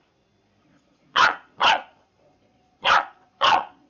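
A small dog barking: four short barks in two pairs, the second pair about a second and a half after the first.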